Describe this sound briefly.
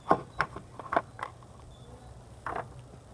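Irregular light crunches and clicks of footsteps through grass and dry leaves, a handful of soft steps with quiet gaps between them.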